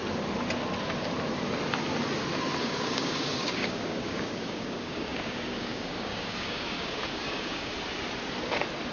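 Steady wind rushing across the microphone, with a few faint clicks.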